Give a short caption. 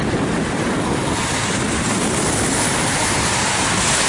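Wind buffeting the microphone: a steady low rumble.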